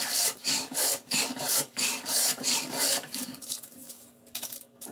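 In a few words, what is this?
hand plane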